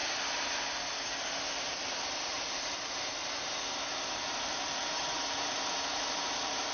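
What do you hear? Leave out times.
Oxy-fuel cutting torch on a CNC cutting machine, a loud steady hiss of the gas jet while cutting, broken by a few brief drops.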